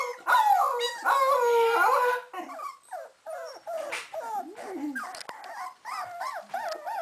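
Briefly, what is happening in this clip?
Three-and-a-half-week-old Cardigan Welsh Corgi puppies howling together.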